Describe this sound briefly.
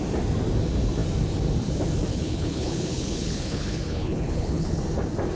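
Electric tram running along the track, heard from its open upper deck: a steady rumble of wheels on rails under a rushing noise of passing air.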